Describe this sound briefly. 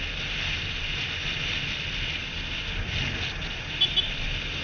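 Yamaha Sniper underbone motorcycle's single-cylinder four-stroke engine running steadily on the road, heard from the bike itself under a constant rush of wind on the microphone.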